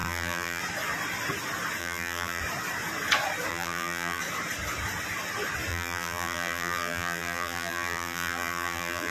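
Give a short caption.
Steady background hiss of room noise.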